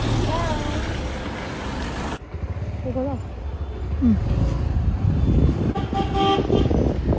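Road traffic: a steady low engine and road rumble, with a vehicle horn sounding briefly about five and a half seconds in.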